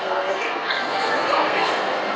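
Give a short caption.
Indistinct voices over a steady background of noise, with no clear words.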